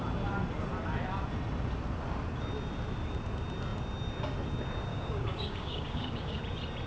大同路海濱公園, Taitung City, Taitung County - Square in the park
Square in the park, Fighter flying past, Traffic sound, Birdsong, Tourist
Zoom H2n MS +XY